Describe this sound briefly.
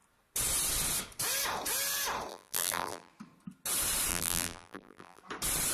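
Pneumatic screwdriver on an air hose running in about six short bursts, each a loud hiss of exhaust air, as it drives screws into the chair's metal seat frame.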